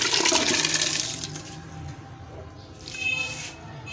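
Boiled chana dal and its cooking water poured into a pressure cooker of chicken masala, a splashing, running pour that fades after about a second and a half. Two short ringing tones follow near the end.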